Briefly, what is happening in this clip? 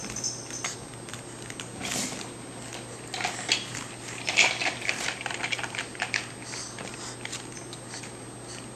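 A baby handling a plastic shape-sorter lid on a foam play mat: scattered light plastic clicks, taps and scrapes.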